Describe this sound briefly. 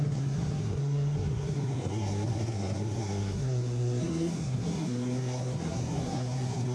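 Lifted mud truck's engine revving hard as it churns through a mud pit.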